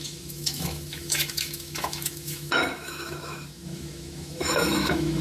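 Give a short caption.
Hands pulling and working soft, freshly risen bread dough in a plastic basin, tearing off pieces to shape into balls: irregular sticky squelches and small smacks.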